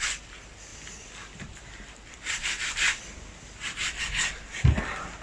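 Knife cutting and scraping through raw meat and fat on a wooden cutting board, in a few short strokes, with a couple of knocks on the board near the end.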